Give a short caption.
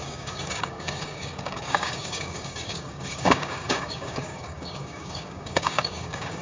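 Dry red dirt chunks being crushed and crumbled by hand over a plastic basin of red dirt powder: irregular gritty crunches and crackles as pieces break off and fall into the powder.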